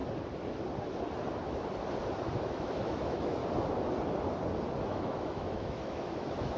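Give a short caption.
Wind buffeting the microphone.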